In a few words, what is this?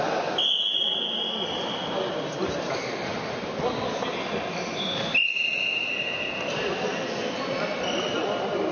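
whistle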